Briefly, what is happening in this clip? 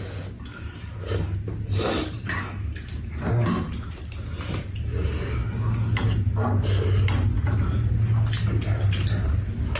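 Metal spoons clinking and scraping against a frying pan and bowls during a meal of stir-fried octopus and soup, with wet slurping and eating sounds between the clinks.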